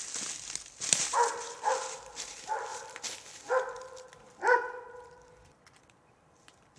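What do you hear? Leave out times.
Footsteps crunching on a forest trail.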